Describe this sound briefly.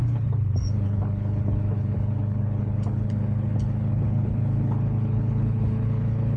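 Subaru Impreza hatchback's flat-four engine and exhaust droning steadily at highway cruising speed, heard from inside the cabin along with road noise.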